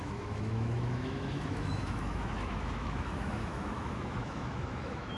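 Steady road traffic noise: an even hum of vehicles running along the street.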